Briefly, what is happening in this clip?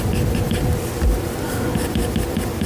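Apple Pencil tip flicking quick short strokes across an iPad Pro's matte screen protector.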